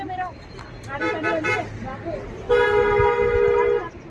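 A horn sounds one steady, unwavering blast lasting over a second, starting a little past halfway, after a few brief spoken words.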